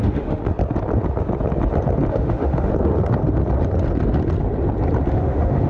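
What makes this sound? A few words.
toy train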